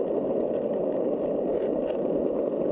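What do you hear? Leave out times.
Skateboard wheels rolling without a break down an asphalt road: a steady, loud rumble.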